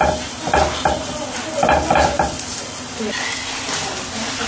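Cabbage-filled pastries (cai hezi) frying and sizzling in a metal pan, with bursts of knocking and scraping in the first half as they are pressed flat against the pan by hand and with a metal spatula. The sizzle runs on more steadily after that, with one sharp click near the end.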